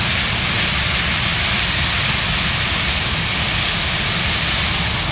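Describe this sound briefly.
A waterfall on a mountain river rushing steadily, a constant even noise of falling water.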